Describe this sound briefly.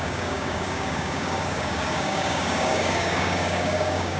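Tze-Chiang Express diesel multiple unit idling at the platform.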